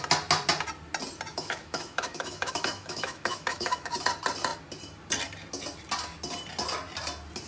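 Slotted metal spatula scraping and tapping against a steel frying pan as an omelette cooks, quick irregular clinks and scrapes several a second, with a light sizzle of egg underneath.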